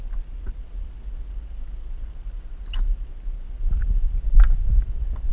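Low rumble of handling and water noise on a camera mounted on a boat, with scattered small knocks and clicks and two brief high beeps. It grows louder about three and a half seconds in as the camera is moved.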